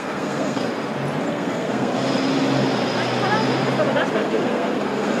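City street traffic: steady road noise from passing cars, with a vehicle's engine hum rising in the middle, and passers-by talking.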